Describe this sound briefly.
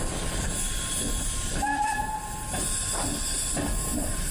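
Beyer, Peacock steam locomotive No. 120 pulling its train away: hissing steam with a regular beat of the moving train as the cars roll past.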